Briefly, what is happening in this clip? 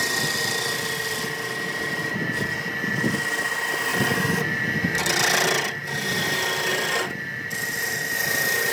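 Wood lathe spinning a wooden dish blank while a hand-held turning tool cuts it, an uneven scraping hiss that swells and eases as the tool bites. A steady high whine from the lathe runs underneath.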